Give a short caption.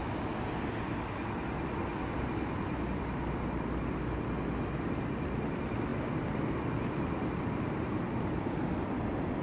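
Steady outdoor city noise, a dense rumble and hiss.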